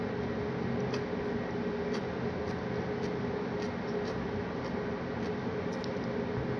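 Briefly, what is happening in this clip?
Steady mechanical hum and hiss with a constant mid-pitched tone, and faint soft clicks scattered through it.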